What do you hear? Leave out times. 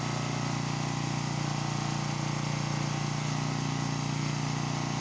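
Electric hospital bed's actuator motor running steadily as it lowers the backrest section, worked from the hand pendant: a constant mechanical hum with no breaks.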